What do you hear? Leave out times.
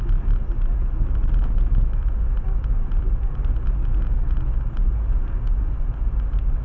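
Jeep Compass Trailhawk driving slowly over a rough gravel road, heard from inside the cabin: a steady, loud, low road rumble from the tyres and suspension.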